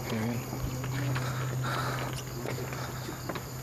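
Night insects chirring steadily, over a steady low hum, with a few footsteps and rustles from people walking slowly along a forest path.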